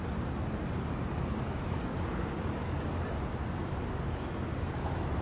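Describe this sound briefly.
Steady low drone of a passing vehicle carrier's engine, heard over an even rush of wind and sea.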